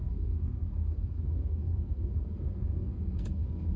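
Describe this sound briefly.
Steady low rumble of a car being driven, heard from inside the cabin: engine and tyre noise.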